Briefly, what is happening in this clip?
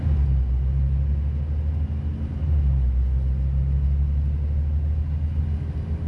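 Volvo B9TL double-decker bus heard from inside the lower-deck cabin: the six-cylinder diesel and driveline rumble as the bus pulls along, the rumble stepping up and down through gear changes.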